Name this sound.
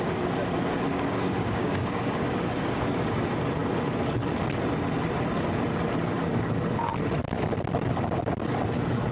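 car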